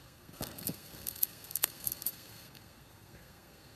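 Light clinking and jingling of a beaded stone necklace with copper spacers and a metal leaf toggle clasp being picked up and handled: a scatter of small clinks starting just under half a second in and lasting about two seconds.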